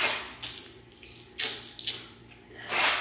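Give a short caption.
Duct tape being pulled off the roll and wrapped around a push mower's handle, in many short ripping pulls with handling noise in between.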